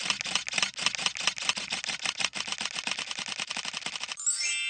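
Camera shutter clicks firing faster and faster until they run together into a rapid rattle, then a bright shimmering chime of several high tones that starts about four seconds in and fades away.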